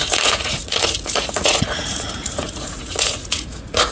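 Costume jewelry being handled: beads and a metal chain necklace clicking and rustling in scattered, irregular small knocks as they are picked up and sorted.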